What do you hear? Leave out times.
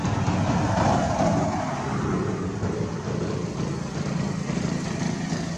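Road traffic noise.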